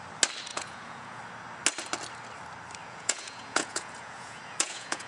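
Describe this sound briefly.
Repeated blows striking a combination lock resting on a folding table: a series of sharp knocks, some single and some in quick clusters of two to four, spread over the stretch.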